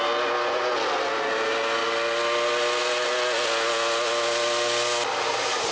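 Wolf Thunder GB08 sports-prototype race car engine running hard at high revs as the car climbs, a steady, slightly rising note with a brief dip about three and a half seconds in. The note breaks off abruptly near the end.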